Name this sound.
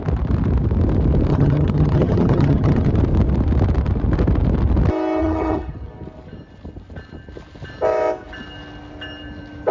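train horn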